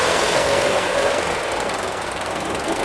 leaf blower outdoors